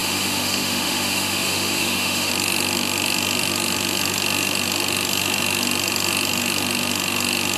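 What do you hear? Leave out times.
Damp-proof course injection pump running steadily, a constant mechanical hum, while it pumps damp-proofing fluid into the brickwork through the injection lances.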